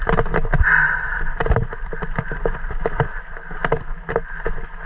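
Mountain bike rattling down a rough dirt trail: irregular clicks and knocks from the bike jolting over bumps, over tyre noise on loose dirt and a low wind rumble.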